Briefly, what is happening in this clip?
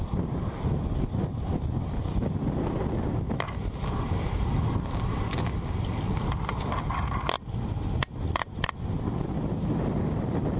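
Wind buffeting the action camera's microphone, mixed with the rumble of a road bike's tyres over a bumpy, poorly surfaced descent.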